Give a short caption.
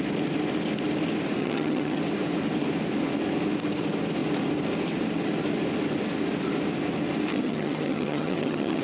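Steady rumble and hiss inside a jet airliner's cabin as it moves on the ground, with scattered light ticks and rattles.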